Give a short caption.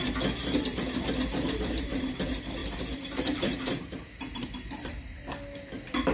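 Wire whisk beating thick mashed-potato chutney in a stainless steel saucepan.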